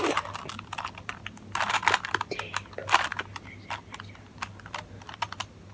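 Plastic 3x3 Rubik's Cube being turned by hand: a quick, irregular run of clicks and clacks as its layers snap round, thinning out near the end.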